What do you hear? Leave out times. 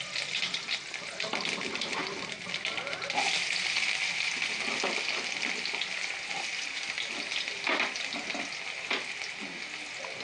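Tempering seeds crackling and popping in hot oil in a non-stick pan.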